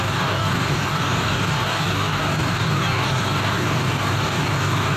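Ship's engine running steadily: a constant low drone with a broad hiss over it.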